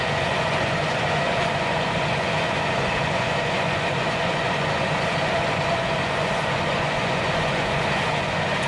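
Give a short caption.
Engines idling steadily at a crash rescue scene, a constant drone with low hum and fixed tones, with faint voices of rescuers over it.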